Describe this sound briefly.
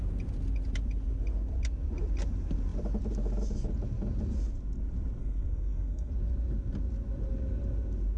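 Car cabin road noise while driving: a steady low engine and tyre rumble.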